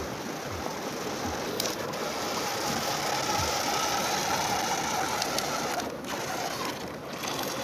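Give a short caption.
Steady rush of river water.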